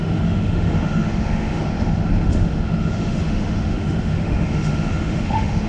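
A steady low motor drone, an even hum that doesn't change. A few short high chirps come through about five seconds in.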